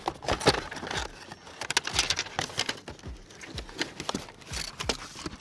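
Cardboard boxes of ignition coils rustling, scraping and knocking together as a hand sorts through a shipping carton and lifts one out: a busy run of irregular scrapes and taps.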